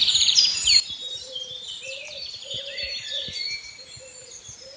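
Dawn chorus of songbirds in a spring forest: several birds trilling and whistling at once. About a second in it drops quieter, and a low, soft call repeats a couple of times a second beneath the higher songs.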